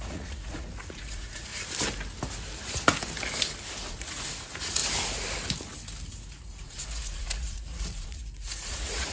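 Gloved hands scooping and pressing loose potting soil around lemongrass roots in a plastic pot: faint rustling and crumbling, with a few small knocks.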